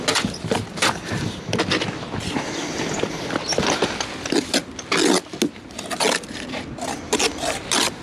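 Blocklaying work: a run of sharp knocks and clicks of a steel trowel and concrete blocks, with mortar scrapes, the longest about five seconds in.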